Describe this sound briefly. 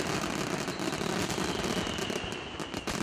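Aerial fireworks display.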